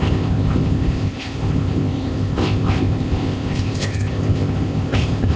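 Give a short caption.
Loud, steady rumble of a passenger train's wheels running on the rails across a steel truss river bridge, heard from inside the train.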